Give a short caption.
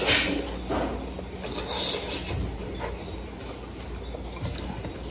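Close-up eating noises from someone working through a donburi with chopsticks: irregular chewing and mouth sounds with rasping, scraping textures.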